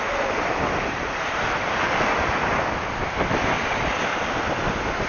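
Small sea waves breaking and washing up a pebble beach in a steady surf, with wind buffeting the microphone.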